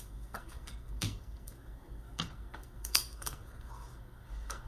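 Irregular clicks and taps on a computer keyboard, about a dozen strokes, the sharpest one about three seconds in, over a low steady hum.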